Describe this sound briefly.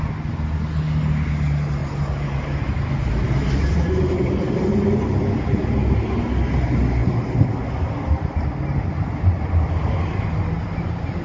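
City street traffic: cars passing on the road.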